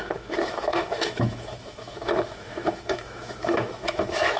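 Irregular light knocks, clicks and rubbing from a plasma ball's plastic base and glass globe being handled and fitted back together.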